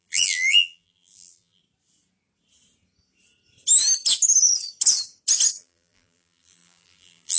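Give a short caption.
Caged orange-headed thrush (anis merah) singing in the 'teler' style: bursts of rapid, high, sliding whistled notes separated by pauses.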